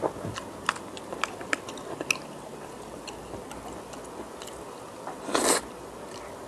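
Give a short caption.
Close-up mouth sounds of someone eating creamy spiral pasta.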